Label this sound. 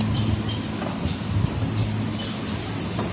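insects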